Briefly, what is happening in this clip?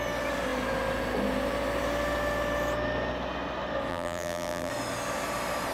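Scania R580 V8 truck engine running to power the Epsilon Palfinger M12Z loader crane's hydraulics, a steady drone with a whine that bends slightly in pitch as the crane works.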